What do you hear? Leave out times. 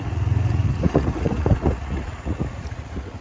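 Motorcycle engine running while riding over a rough dirt track.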